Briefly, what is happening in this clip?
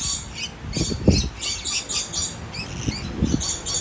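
Small parrots, such as lorikeets, squawking and chattering continuously in a dense overlapping flurry of short, high calls. A few short low thumps sound underneath.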